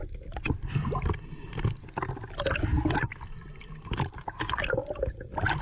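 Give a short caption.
Underwater sound of a freediver swimming close over a coral reef, picked up through a waterproof camera housing: gurgling bubbles and water movement come in irregular bursts over a low rumble.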